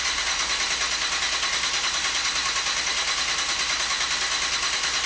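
Fiat 1.4-litre turbo four-cylinder, newly converted from MultiAir to a DOHC T-Jet head, turning over on the starter with a steady, even pulse of about ten beats a second, not yet catching.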